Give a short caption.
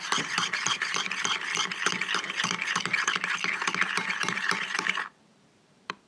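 A utensil stirring glue-based slime in a bowl, with rapid scraping and clicking.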